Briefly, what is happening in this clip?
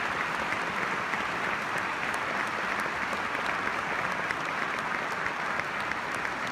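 Large concert-hall audience applauding steadily, a dense even patter of many hands clapping after a choral piece.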